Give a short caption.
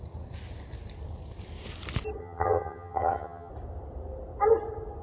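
A coonhound barking over and over.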